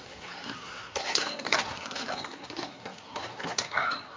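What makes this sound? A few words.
spinning top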